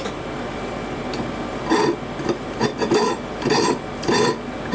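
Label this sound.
metal file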